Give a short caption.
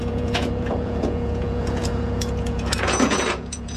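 A truck engine idling steadily, under scattered metal clinks and rattles of tie-down chains and strap hooks being handled on a steel flatbed deck.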